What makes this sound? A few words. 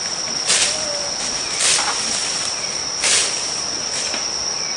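impacts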